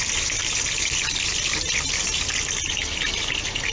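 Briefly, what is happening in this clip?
Trout frying in oil in a wok on a gas camp stove.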